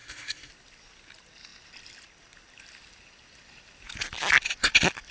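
Sea water lapping and sloshing against a camera held at the surface, with a short run of loud splashes between about three and a half and four and a half seconds in.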